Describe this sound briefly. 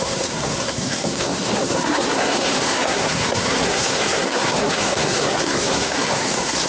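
Sled sliding fast over packed snow.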